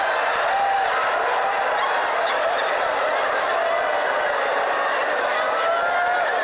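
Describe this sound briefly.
Large audience laughing hard, many voices overlapping in loud, unbroken laughter.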